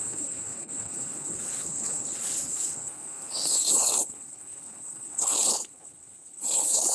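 A person slurping noodles from a mess tin in three loud slurps, about three and a half seconds in, about five and a half seconds in and near the end, the last the longest. Before them there is a steady rushing noise for about three seconds, and an insect drones on one steady high note throughout.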